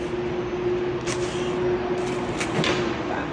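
A kitchen knife cutting down through a stack of thin bologna slices on crinkly paper, with a few short crisp cuts and rustles and one sharper tap about two and a half seconds in. A steady hum runs underneath.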